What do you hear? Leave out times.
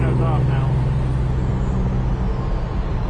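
Semi truck's diesel engine pulling steadily, heard from inside the cab.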